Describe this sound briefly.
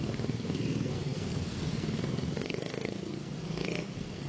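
Street traffic, with motorcycle and other vehicle engines running close by in a steady, loud rumble.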